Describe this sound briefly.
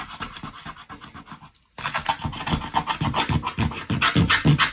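Rapid scratching of a small hand tool back and forth across the coated paper page of a scratch-off activity book, scraping the coating off.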